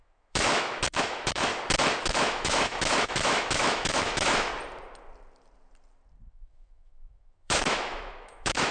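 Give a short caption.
Llama Max-1 .38 Super 1911-style pistol firing in two rapid strings of shots.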